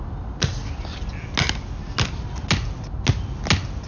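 Trading cards slapped down one at a time onto a wooden table: six short, sharp snaps, about one every half second, coming a little faster toward the end.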